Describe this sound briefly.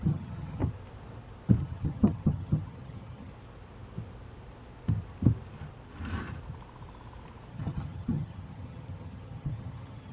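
Irregular low thumps and knocks from wooden beehive boxes and boards being handled close to the microphone.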